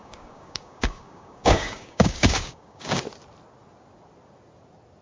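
Four dull thuds in quick succession, a little under one and a half seconds in, with a few faint clicks before them.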